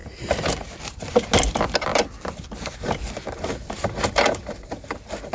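Irregular metallic clicks, knocks and rattles from a Ford Explorer seat belt retractor and its steel bracket being worked loose and pulled out of the door pillar, with a heavier knock about one and a half seconds in.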